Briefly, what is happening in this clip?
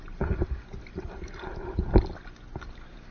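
Water sloshing and splashing at the surface as a scuba diver moves about in it, heard from a camera at the water line.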